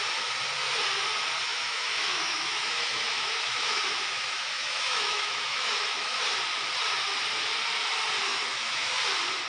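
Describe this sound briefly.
Loud, steady industrial machinery noise: an even hissing din with a faint steady whine and a wavering low hum.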